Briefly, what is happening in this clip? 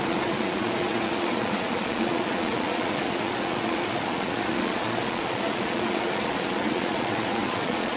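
Steady air-conditioning and ventilation hum with a hiss, on an underground metro platform where a train stands with its doors open. A few low steady tones sit beneath the hiss.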